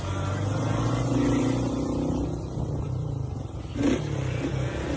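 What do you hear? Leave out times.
Small motorcycle engine revving up and down in repeated surges as the rider lifts into a wheelie.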